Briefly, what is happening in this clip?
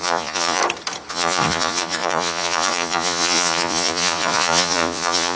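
Heavy wind-driven rain from a microburst hitting a window, a loud continuous rush of rain and wind with many quick small hits against the glass.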